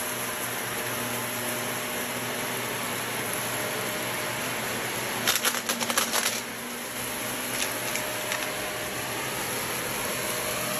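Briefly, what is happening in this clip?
Shark upright vacuum cleaner running steadily over carpet.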